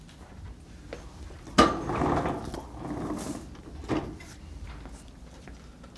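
Handling noise: a sharp knock about one and a half seconds in, then rustling for a second or so, and a second knock about three and a half seconds in. It comes from papers and equipment being moved at a lecture desk.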